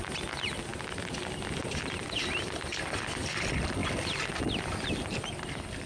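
Open-field ambience with small birds chirping again and again, over scattered soft clicks and rustles and a faint steady high hiss; it fades out near the end.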